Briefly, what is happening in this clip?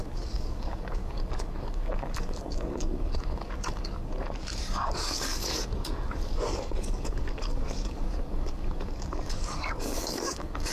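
Close-miked chewing and biting of spice-coated skewered food, full of wet mouth clicks.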